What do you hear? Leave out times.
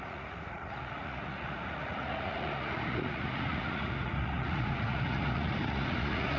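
Boeing 737-800 jet's turbofan engines spooling up to takeoff thrust as it rolls along the runway.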